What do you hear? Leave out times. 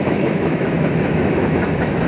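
Freight train cars rolling past close by: a steady rumble of steel wheels on the rails, slowly getting a little quieter.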